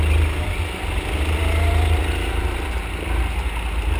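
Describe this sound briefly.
Go-kart motor heard from the onboard camera through a lap, its pitch rising and falling again and again as the kart speeds up and slows, over a heavy low rumble.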